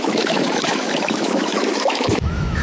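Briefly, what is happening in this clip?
Crows cawing over quiet outdoor ambience.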